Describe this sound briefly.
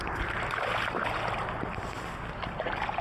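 Water splashing and sloshing.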